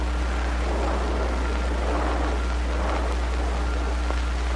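Steady low hum and faint hiss of an old film soundtrack, with no distinct sound events.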